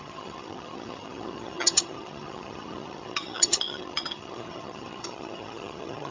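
Spoon and small glass bowls clinking against a stainless steel mixing bowl as spices are tipped into gram flour. There is a pair of sharp clinks about one and a half seconds in and a quick cluster of clinks around three and a half seconds in.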